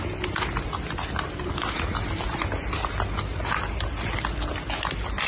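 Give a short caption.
Footsteps on a cobblestone street.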